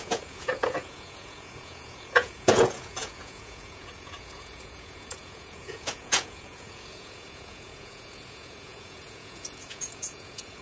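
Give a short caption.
LPG gas torch flame hissing steadily, with occasional sharp ticks, while aluminium filler rod is melted onto a cast aluminium cover.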